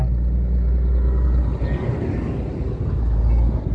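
Scania lorry driving past close by, its engine giving a loud, deep rumble with a swell of tyre and road noise as it passes about one and a half seconds in. The tail of a multi-tone truck horn cuts off right at the start.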